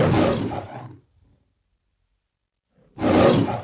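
The MGM lion roaring on the studio logo, twice: the first roar dies away about a second in, and after a silent gap a second roar starts about three seconds in.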